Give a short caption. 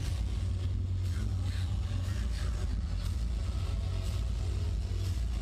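Industrial hardcore played loud over a club sound system and heard from within the crowd: heavy, distorted bass that runs without a break, with a dense, noisy layer above it.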